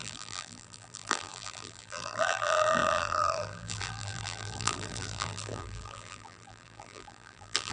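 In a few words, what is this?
rooster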